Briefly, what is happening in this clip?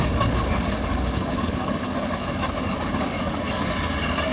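Heavy diesel machinery running steadily: SHACMAN dump trucks and a wheel loader working, with a few short knocks and clatter over it.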